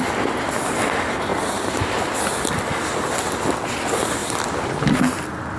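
A person walking through frost-covered grass and stubble, irregular footsteps and rustling of brush and clothing, with a louder knock about four and a half seconds in.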